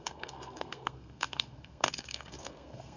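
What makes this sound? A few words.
foil wrapper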